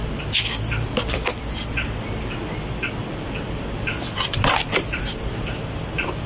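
Tarot cards being handled and slid from the top of the deck: faint clicks and rustles of card stock, a few scattered ones and a small cluster about four and a half seconds in.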